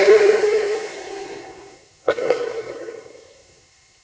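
The fading tail of a man's loud, drawn-out voice, dying away about a second in. A little past the middle come two short clicks with a brief ringing tail.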